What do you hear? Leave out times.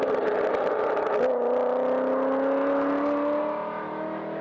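Chevrolet Corvette C6's V8 exhaust under hard acceleration, pulling away.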